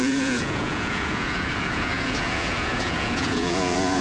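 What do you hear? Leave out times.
2018 Yamaha YZ250's single-cylinder two-stroke engine running hard under a rider, over a constant rush of noise.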